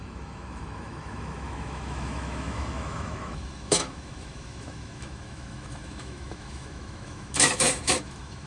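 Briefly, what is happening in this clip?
Steady traffic rumble.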